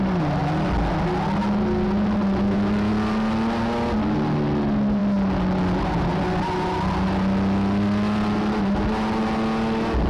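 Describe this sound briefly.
Race car engine heard from inside the cockpit under hard acceleration, its pitch climbing steadily.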